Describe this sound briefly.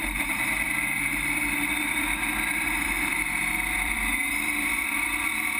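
A stock race car's engine running loud and steady, heard from inside the cockpit, its pitch hardly changing.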